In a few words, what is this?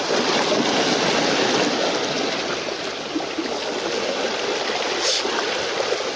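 waves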